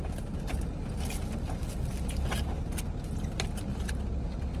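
Fork and foil handled in a cardboard takeout box: irregular small clicks, ticks and crinkles over a steady low rumble.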